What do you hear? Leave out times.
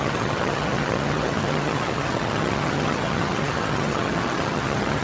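Water rushing over a small waterfall and rapids: a steady, even rush with no breaks or changes.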